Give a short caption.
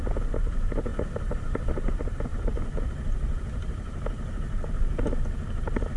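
Fishing boat's engine running steadily with a low rumble. A few short clicks and knocks sound over it.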